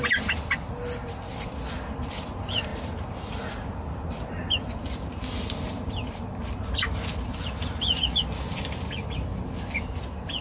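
A small flock of young chickens making soft, scattered clucks and short chirps now and then, over a low steady background rumble.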